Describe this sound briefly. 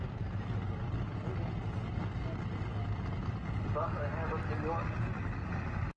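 Drag-racing car accelerating hard down the strip.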